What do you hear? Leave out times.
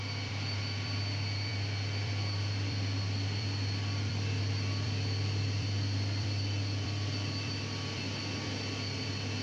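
Sugar-mill steam turbine driving a generator through a reduction gearbox, running steadily under power: a constant high-pitched whine over a deep, even hum.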